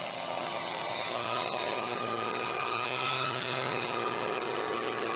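Stihl BG75 handheld blower's small two-stroke engine running steadily, air rushing from the nozzle, its pitch rising slightly about a second in.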